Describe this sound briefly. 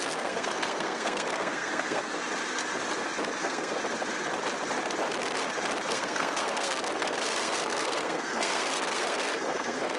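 Auto-rickshaw riding at speed: its small engine running under heavy wind rushing across the microphone through the open sides.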